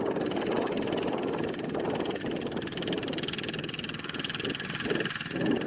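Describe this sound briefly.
Single-cylinder diesel engine of a two-wheel walking tractor running steadily while pulling a loaded rice trailer across a field.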